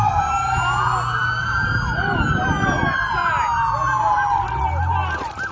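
Several police car sirens sounding at once: slow rising and falling wails overlapping with a faster yelping siren. They fade away near the end.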